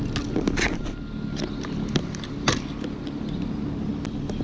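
Spinning reel being cranked to wind in a hooked stingray that has just come up off the bottom: a steady low rumble with a few sharp clicks.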